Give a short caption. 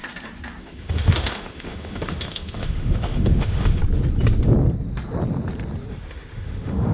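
Mountain bike descending a rough dirt trail: rumble and rattle of the bike and tyres over the ground, with wind on the microphone.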